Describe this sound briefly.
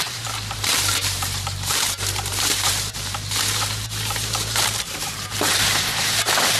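Tall dry reeds rustling and crackling as they are pulled and gathered by hand, with several sharp snaps of stalks.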